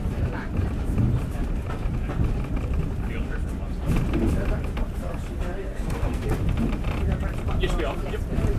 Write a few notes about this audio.
Return steam train journey between Totnes and Buckfastleigh. As with the earlier journey from Buckfastleigh, there is the sound of the creaking carriage and an occasional hoot of the engines whistle. Recorded on a Zoom H5